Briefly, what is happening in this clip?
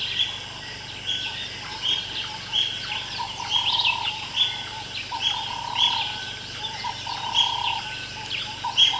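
Bushveld ambience of insects and small birds.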